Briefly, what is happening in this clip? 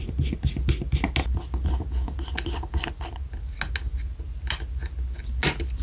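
Small-tool handling sounds from an iPhone 13 disassembly: a precision screwdriver scraping and clicking on tiny screws, a nylon spudger prying under the logic board, and metal parts and screws tapped and set down on a hard surface. These come as scattered sharp clicks and taps.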